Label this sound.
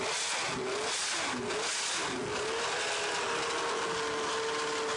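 race car engine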